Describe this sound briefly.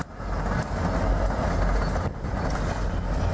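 Union Pacific diesel-electric freight locomotives and container cars passing close by, a loud steady low engine rumble mixed with wheel and rail noise.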